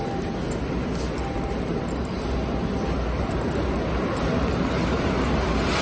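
Deep, steady rumble of a New York City subway train in the station, growing gradually louder; a rushing hiss joins about five and a half seconds in.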